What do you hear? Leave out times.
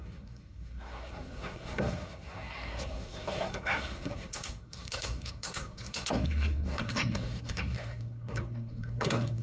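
A strap and transmission jack being worked to secure a fuel tank.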